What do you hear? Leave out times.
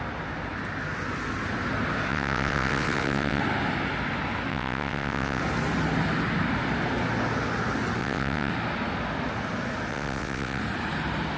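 Road traffic: cars passing one after another, the sound swelling and fading several times over a steady low engine hum.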